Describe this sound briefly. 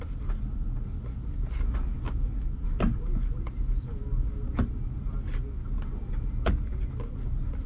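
Trading cards being flipped through one at a time from a hand-held stack, each card giving a short sharp click or snap.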